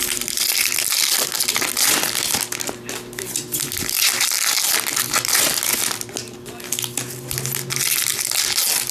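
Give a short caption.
Foil trading card packs being torn open and crinkled in the hands, in irregular bursts of crinkling that run on through the whole stretch.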